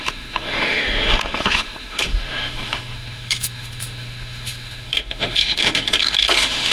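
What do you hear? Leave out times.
Coins clinking and dropping.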